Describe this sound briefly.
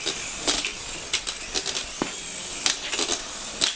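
Small electric coaxial toy helicopter with its rotor head locked rigid, rotors whirring while the blades clatter irregularly against the concrete floor as it tips over: with no stability mechanism it cannot take off.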